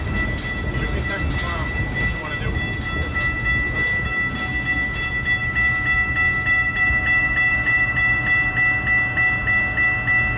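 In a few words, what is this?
train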